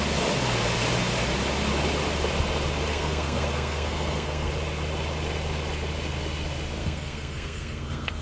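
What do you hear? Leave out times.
Suzuki Vitara SUV engine running and revving as the vehicle pulls away through mud and shallow water.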